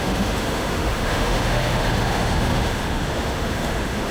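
Road traffic passing close by: a steady low rumble, with an engine hum swelling for a second or two in the middle.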